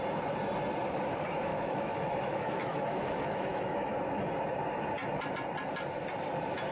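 Steady loud sizzling roar of liquid and vegetables cooking on a large street-food pav bhaji griddle (tawa). From about five seconds in, a steel spatula taps and scrapes on the griddle in quick clicks.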